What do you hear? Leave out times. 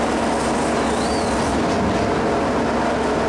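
Diesel engine of a rebuilt ex-JNR KiHa 30 railcar running steadily as the car stands ready to depart.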